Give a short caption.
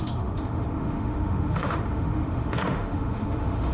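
Metal clinks and knocks as the housings and parts of a Garrett T04E turbocharger are handled and taken apart by hand, a few sharp clanks spread through.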